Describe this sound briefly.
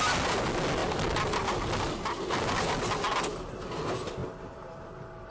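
A semi-truck crashing and rolling over, heard from inside its cab.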